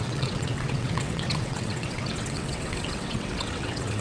Unnamed Road, Pont-de-Montvert-Sud-Mont-Lozère, France - Sound Scape Forest runoff winter river
soundscape forest runoff small light winter river and wind in the summits
ORTF DPA 4022 + Rycotte + PSP3 AETA + edirol R4Pro